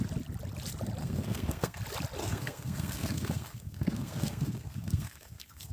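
Wind buffeting the microphone in an uneven low rumble, with water splashing as a person wades through shallow water. A wet cast net is shaken out onto the mud in short wet slaps. The sound dips briefly near the end.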